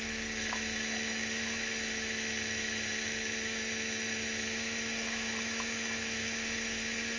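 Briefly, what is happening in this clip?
Steady whine of small electric motors on a model railway layout.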